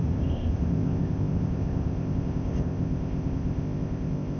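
MAN TGS 21.400's six-cylinder diesel engine idling, a steady low drone with a constant hum, heard from inside the cab.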